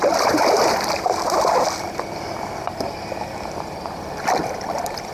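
Water splashing and sloshing at a kayak's side as a brown trout is held in the water by hand, settling after about two seconds into quieter lapping with a couple of light knocks.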